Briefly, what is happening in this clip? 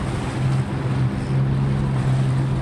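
Boat engine running at a steady low pitch, over wind buffeting the microphone and the wash of choppy water.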